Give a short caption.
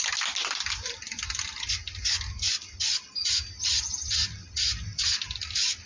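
Aerosol spray-paint can: the mixing ball rattles as the can is shaken.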